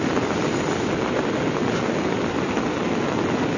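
Steady rushing noise of a cold lahar flood, rain-swollen volcanic mudflow water pouring down a river channel, mixed with heavy rain.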